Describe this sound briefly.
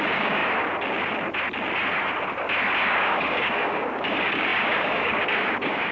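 Heavy, continuous gunfire from a film battle scene, with many rifle and pistol shots overlapping into a constant din.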